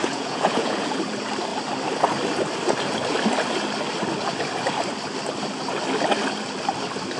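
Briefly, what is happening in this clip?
Small waves lapping at the lakeshore: an irregular trickling and gurgling made of many little splashes, over a steady high-pitched hum in the background.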